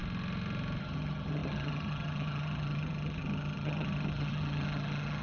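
Honda four-stroke outboard motor running steadily with the boat under way, over the rush of water and wind.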